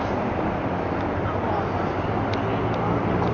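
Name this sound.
engine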